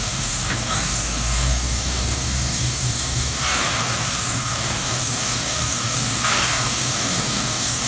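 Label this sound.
steam locomotive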